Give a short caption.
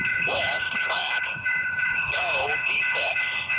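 A train passing a grade crossing, with loud, dense running and wheel noise.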